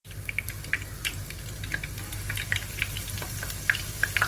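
Corn fritter batter sizzling in hot oil in a frying pan, with many scattered sharp crackling pops. The sound drops out for a moment just after the start.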